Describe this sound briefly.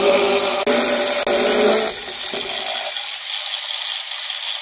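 Benchtop milling machine with an end mill cutting an aluminium block held in a vise: a steady, bright cutting noise with the machine's hum under it.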